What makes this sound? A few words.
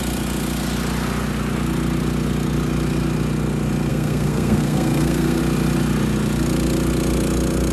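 snowblower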